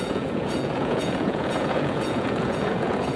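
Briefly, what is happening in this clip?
Opicina tramway car running along its track.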